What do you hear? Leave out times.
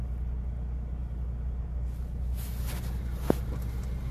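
Steady low rumble of a moving car, heard from inside the cabin.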